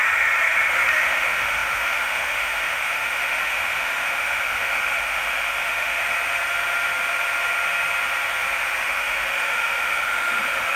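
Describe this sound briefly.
Model diesel switcher locomotive running slowly with a train of hopper cars on a model railway: a steady whirring hiss from the model's running gear on the track.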